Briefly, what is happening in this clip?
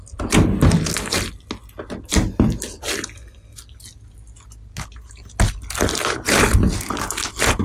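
Hands pressing, squeezing and stretching a large mass of glossy slime. It gives sticky crackles, clicks and squelches in bursts, with two short pauses.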